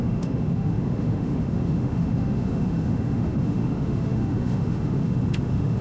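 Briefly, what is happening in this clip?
Steady low cabin noise of an Airbus A350-900 airliner in flight, from engines and airflow, at an even level.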